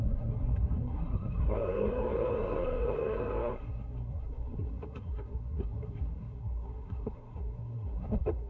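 A car horn sounds one steady blast of about two seconds, over the low rumble of engine and road noise heard inside a car's cabin. A few sharp knocks follow, the loudest near the end.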